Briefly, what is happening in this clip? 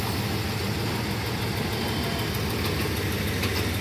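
Diesel locomotive engine idling with a steady deep drone.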